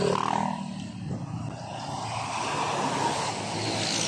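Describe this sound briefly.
Heavy truck hauling a shipping-container trailer passing close by: engine drone and tyre noise on the road growing louder.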